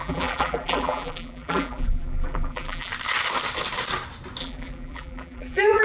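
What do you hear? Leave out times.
Trading-card pack wrappers being torn open and crinkled, with cards handled and shuffled; the rustling comes in irregular spells, with one of the loudest a little past the three-quarter mark.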